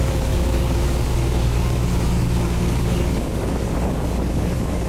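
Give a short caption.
Steady low drone of a car ferry's engines heard from the open deck.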